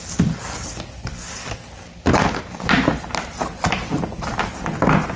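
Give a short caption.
Tarot cards being gathered up off a wooden table and handled, with scattered soft knocks and rustles.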